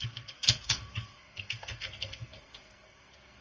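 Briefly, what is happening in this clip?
Typing on a computer keyboard.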